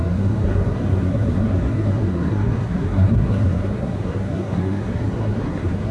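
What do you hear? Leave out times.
Car cabin noise at freeway speed.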